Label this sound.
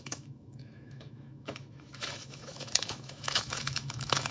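card pack wrapper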